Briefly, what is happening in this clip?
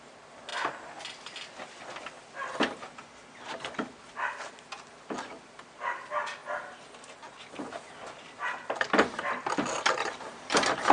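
Scattered metal clanks and knocks of a VW Mk2 steel subframe being shifted on a floor jack and nudged into line with the car body's bolt holes.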